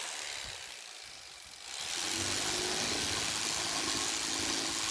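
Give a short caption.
Electric jigsaw fitted with a wooden sanding stick instead of a blade, running and sanding inside a notch in a wooden block.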